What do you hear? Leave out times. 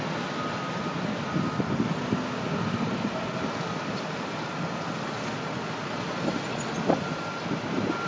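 Heavy diesel construction machinery running, with uneven engine noise, a few knocks and faint intermittent high beeps.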